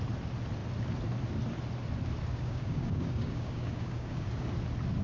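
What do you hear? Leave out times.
Thunderstorm.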